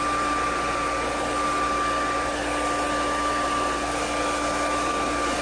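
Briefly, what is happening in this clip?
Handheld hair dryer blowing hair dry.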